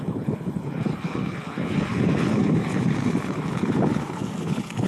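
Radio-controlled hydroplane boat running at speed on the water, its motor a thin whine that rises and falls in pitch. A gusty rumble of wind on the microphone lies under it.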